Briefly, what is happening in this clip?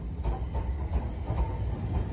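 BR Standard Class 4 4-6-0 steam locomotive 75014 running into the station, the rumble and clatter of its wheels on the rails growing steadily louder as it draws near.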